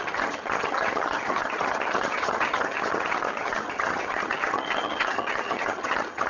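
Audience applauding: many people clapping steadily in a room.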